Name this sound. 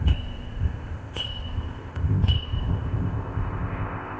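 marmot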